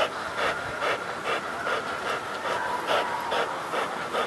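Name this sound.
dog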